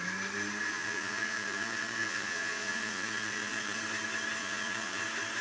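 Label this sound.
blender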